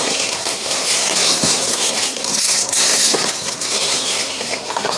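Polystyrene packing peanuts rustling in a cardboard box as hands dig through them, with a louder burst of rustling about two and a half seconds in.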